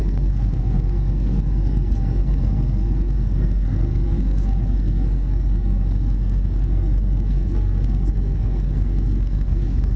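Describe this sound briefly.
Jet airliner cabin noise in flight: a steady low rumble of engines and rushing air, with a faint steady hum above it.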